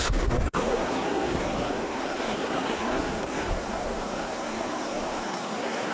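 Steady rushing of a shallow stream running over gravel. A few loud knocks in the first second, then the water alone.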